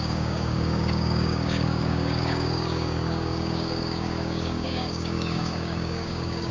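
Insects droning in a steady high-pitched tone over a steady low hum, with a few faint short chirps.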